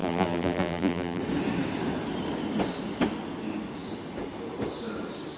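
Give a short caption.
A Class 150 Sprinter diesel multiple unit passing close by at low speed, its underfloor diesel engine running and its wheels clicking over rail joints.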